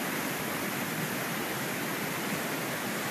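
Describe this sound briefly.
Athabasca Falls: a large volume of river water pouring over the falls and churning below, a loud, steady rushing.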